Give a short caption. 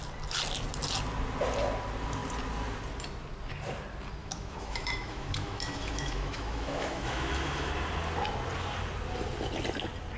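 Eating noodles from a ceramic bowl: a metal spoon and chopsticks clicking and scraping against the bowl.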